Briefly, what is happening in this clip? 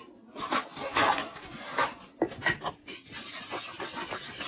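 Spring-steel kitchen knife blade being sharpened on a whetstone: a rasping scrape of steel on stone, stroke after stroke.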